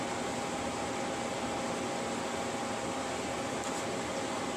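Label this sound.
fan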